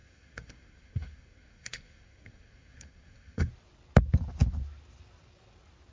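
Scattered clicks and knocks of a Phillips screwdriver and fingers against a metal Mikuni carburetor body as a small screw is undone, the loudest knocks a little after halfway.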